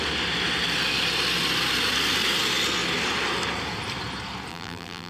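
80cc two-stroke motorized bicycle engine running at speed, mixed with a dense rush of wind and road noise that eases about three and a half seconds in.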